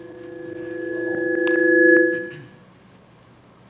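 A sustained ringing tone of several steady pitches swells louder for about two seconds and then fades out, with a couple of faint clicks at its peak.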